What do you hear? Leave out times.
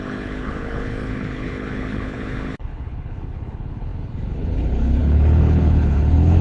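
Motorcycle engine at a steady cruise, heard from the rider's helmet camera.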